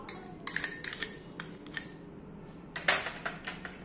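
Metal spoon clinking and scraping against a small steel mixer-grinder jar and glass bowls: a run of short, sharp clinks, busiest about a second in and again about three seconds in.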